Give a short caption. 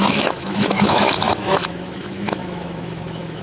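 A burning sparkler stick hissing under a car tyre.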